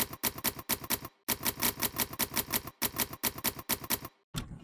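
Manual typewriter keys striking in quick runs, about six or seven keystrokes a second with brief pauses between words. Near the end the keystrokes stop and give way to a short rasping slide as the carriage is returned for a new line.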